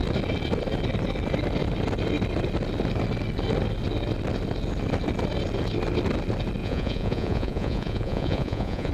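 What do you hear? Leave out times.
2008 Harley-Davidson Ultra Classic's Twin Cam 96 V-twin running steadily at highway cruising speed, heard from the rider's seat, mixed with a constant hiss of wind and road noise.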